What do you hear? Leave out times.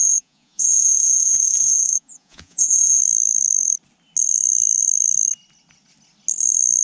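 A cricket trilling in regular bouts.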